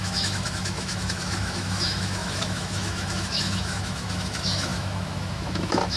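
Small soft brush sweeping dust off a laptop motherboard in short, repeated scratchy strokes, over a steady low hum. One sharp tap stands out a little after five and a half seconds in.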